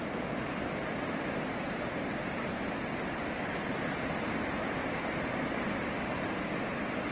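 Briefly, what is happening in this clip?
Pacific Ocean surf breaking on the shore: a steady wash of noise with no distinct crashes standing out.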